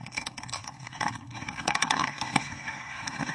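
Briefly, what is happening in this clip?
Mountain bike rolling with two dogs hitched alongside on a Springer bike attachment.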